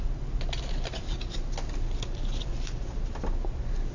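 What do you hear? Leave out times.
Game cards and a plastic box insert being handled.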